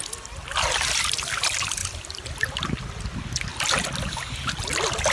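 Shallow sea water splashing and lapping around legs wading over a rocky, pebbly bottom, with wind rumbling on the phone's microphone.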